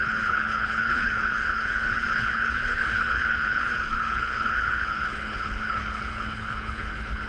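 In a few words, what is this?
snowmobile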